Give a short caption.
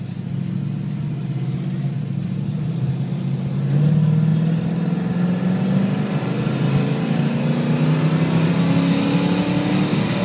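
1968 Dodge Charger's 440 V8 through a Flowmaster 40 Series exhaust, heard from inside the cabin.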